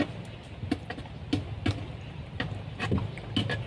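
Irregular sharp clicks and soft wet knocks, a few a second, from an arm groping through wet mud and roots inside a mud-crab burrow.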